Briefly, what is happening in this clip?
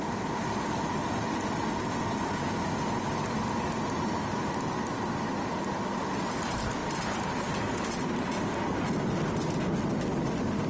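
Cabin noise of a Boeing 737-800 on final approach, its CFM56-7B engines running steadily with a held whine.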